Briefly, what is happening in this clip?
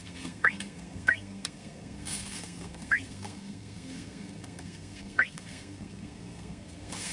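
Key-press beeps from the GAZelle Next's touchscreen radio head unit as its on-screen keys and buttons are tapped: about a dozen short chirping beeps at irregular intervals, over a steady low background hum.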